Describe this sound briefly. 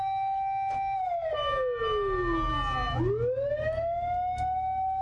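1989 Toyota Land Cruiser fire truck's roof siren wailing.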